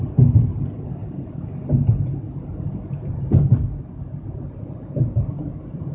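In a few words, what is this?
car tyres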